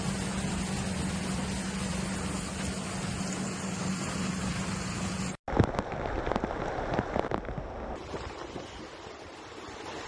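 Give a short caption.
Floodwater rushing through a street with rain, a steady hiss of water and wind on the microphone, in several short clips that cut abruptly from one to the next.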